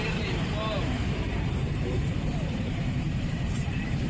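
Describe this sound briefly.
Several sirens whooping over one another, each call a quick rise in pitch, above the low rumble of motorcycle and car engines in a slow motorcade.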